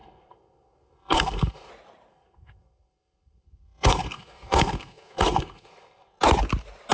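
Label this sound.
pistol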